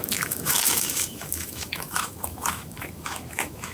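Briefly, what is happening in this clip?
Close-miked chewing of crisp croffle, the croissant dough pressed in a waffle iron: many short crunches and crackles, with wet mouth clicks from the cream.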